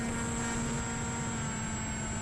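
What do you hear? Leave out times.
Electric motor and propeller of an AXN foam RC plane, heard from an onboard camera in flight.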